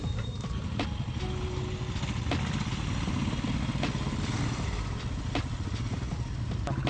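Motorcycle engines idling, a steady low pulsing, with a few sharp clicks about every second and a half.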